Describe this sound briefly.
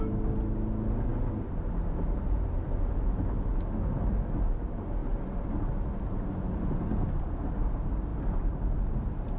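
Cabin sound of a Tata Curvv with the 1.5-litre turbo-diesel and DCA automatic cruising at about 95 km/h: a steady drone of road, tyre and engine noise, with the engine turning low at about 1,600–1,700 rpm.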